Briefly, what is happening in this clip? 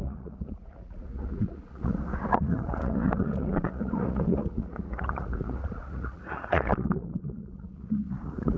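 Muffled underwater water noise from a camera held below the surface: water churning and sloshing around the submerged camera housing, with scattered sharp knocks and clicks.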